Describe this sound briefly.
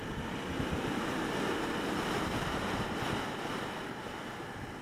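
Wind rushing over the microphone of a moving motorcycle, with the bike running underneath.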